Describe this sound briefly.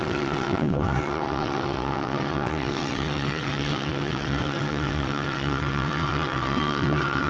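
Motorboat engine running steadily at speed, with a rush of wind and water over the hull.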